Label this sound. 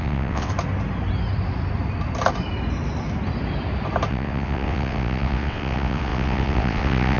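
hand tools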